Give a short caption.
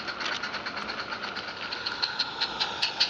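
Small live-steam garden-railway locomotive chuffing in rapid, even exhaust beats as it hauls a train of bogie wagons.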